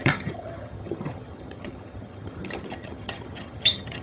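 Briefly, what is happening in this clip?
Scattered small clicks and taps of a screwdriver working the screw terminals of a car audio amplifier while wires are fitted.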